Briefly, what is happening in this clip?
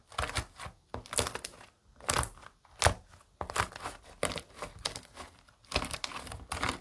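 Iceberg slime being pressed and kneaded by hand, its dried crust crackling and crunching in a dense run of irregular crisp crackles.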